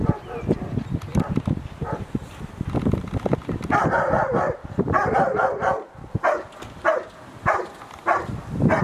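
German Shepherd barking at the hide in a protection-sport hold and bark, guarding the helper inside. The barks start about halfway through, at first in a quick run and then settling into a steady rhythm of almost two barks a second.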